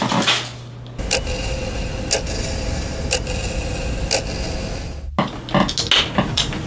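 A clock ticking about once a second, then a drink can's ring-pull clicked and cracked open near the end, the crack of the tab the loudest sound.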